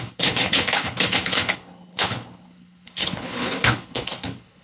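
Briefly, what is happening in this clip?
Typewriter typing: the typebars strike the platen in quick runs of keystrokes, broken by short pauses between words and lines.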